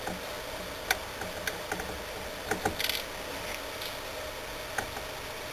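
A few light, scattered clicks and ticks of metal tools against a computer circuit board and a small surface-mount IC as the chip is worked free of its pads, over a steady background hiss.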